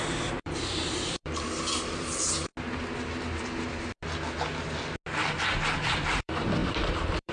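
A cleaning cloth scrubbing and rubbing hard household surfaces in a string of short takes, each cut off abruptly by a brief silence about every second.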